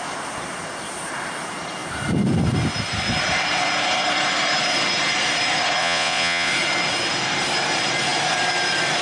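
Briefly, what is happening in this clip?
Fokker 70's two rear-mounted Rolls-Royce Tay turbofans running at low power as the jet taxis: a steady jet whine with held high tones.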